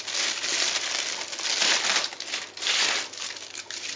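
Clear plastic packaging bag crinkling and rustling as it is pulled off an artificial flower bouquet and handled, an irregular crackle that comes and goes.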